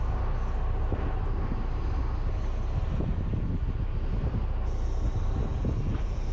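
Wind buffeting the microphone on an open boat deck at sea: a loud, steady, gusting rumble.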